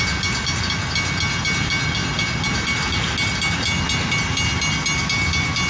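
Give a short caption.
Freight train of hopper and tank cars rolling steadily past, a continuous low rumble, with a grade-crossing warning bell ringing steadily over it.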